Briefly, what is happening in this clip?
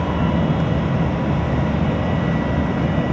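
Steady low engine drone from a Great Lakes bulk freighter manoeuvring astern, with a faint steady high whine above it; the drone eases slowly.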